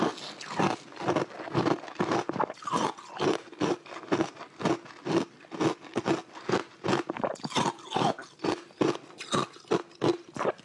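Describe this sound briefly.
Frozen ice blocks being bitten and chewed close to the microphone: a rapid, unbroken run of crisp crunches.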